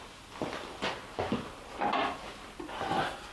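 Wooden workbench drawers slid open and shut several times in quick succession, each a short sliding knock. The runners have just been waxed so the drawers slide freely.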